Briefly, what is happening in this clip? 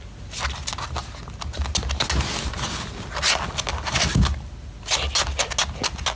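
Miniature dachshund pawing and scrabbling after a capsule in a gap under furniture: scattered scrapes, clicks and taps on a wooden floor.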